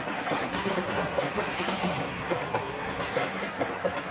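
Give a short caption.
C56 steam locomotive double-headed with a DD51 diesel locomotive approaching and passing, hauling a train of coaches.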